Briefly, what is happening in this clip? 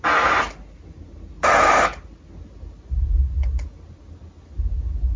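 A Marantz Cinema 50 AV receiver's level-check test tone.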